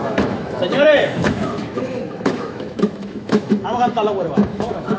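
Voices in a large hall with sharp wooden knocks about once a second, wooden staffs struck on a theatre stage floor.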